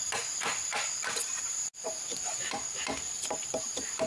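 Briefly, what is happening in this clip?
Wooden mallet striking a steel chisel to cut a mortise in a timber beam.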